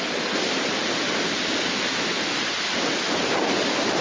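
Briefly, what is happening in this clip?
Small waves breaking and washing up a sandy beach.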